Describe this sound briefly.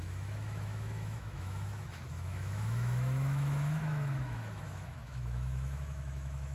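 Lifted 60-series Toyota Land Cruiser's engine pulling the truck through a muddy water hole.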